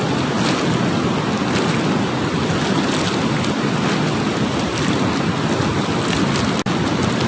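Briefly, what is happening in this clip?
Steady outdoor rush of wind and fast-flowing river water, with a couple of brief faint clicks.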